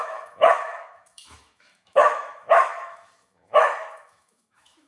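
A dog barking: five loud, sharp barks, in two quick pairs and then a single.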